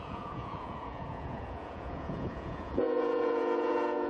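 Diesel freight trains rumbling past, then a locomotive air horn blows loud and steady about three seconds in, holding for over a second.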